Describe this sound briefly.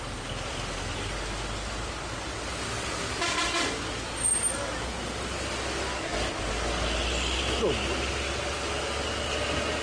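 Road traffic: vehicle engines running.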